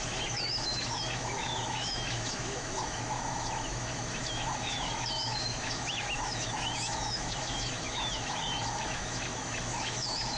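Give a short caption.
Bushland birdsong: many birds chirping and trilling at once.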